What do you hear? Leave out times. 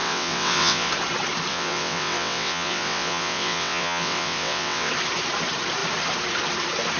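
Water sloshing and trickling as a green plastic gold pan is swirled and dipped in a shallow creek pool to wash down the concentrate.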